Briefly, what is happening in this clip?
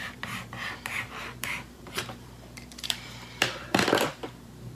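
Black pen scratching across paper in short, faint strokes, drawing a zigzag line.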